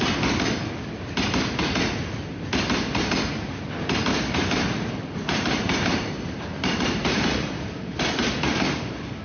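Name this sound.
freight train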